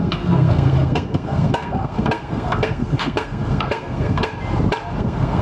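Irregular sharp clicks and knocks of hand work on a truck's gearbox underside, over a steady low hum.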